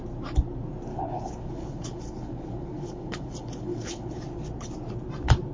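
Baseball trading cards being flipped through and slid against one another by hand: a run of faint papery ticks and slides, with two louder sharp taps, about half a second in and near the end.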